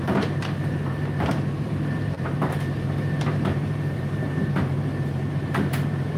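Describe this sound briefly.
Indesit IDC8T3 condenser tumble dryer running: a steady low motor hum with a thin, steady high tone over it, and irregular light clicks and knocks as the drum turns.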